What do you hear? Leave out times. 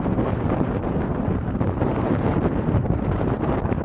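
Loud wind buffeting the microphone.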